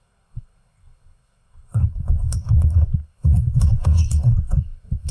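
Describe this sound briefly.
Typing on a computer keyboard: two runs of rapid keystrokes with a short pause between them, and a few single clicks just before and after.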